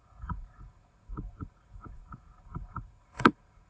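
Computer mouse clicking: a string of faint, irregular clicks and taps, then one sharp, loud click about three and a half seconds in and another just before the end.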